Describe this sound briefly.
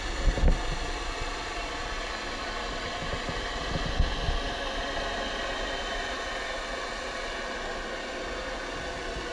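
A boat motor's steady hum with several whining tones, heard underwater, with scattered low thumps and knocks.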